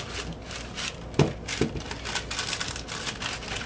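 Clear plastic record sleeve crinkling and rustling as a vinyl LP jacket is handled inside it, with two short soft thuds about one and a half seconds in.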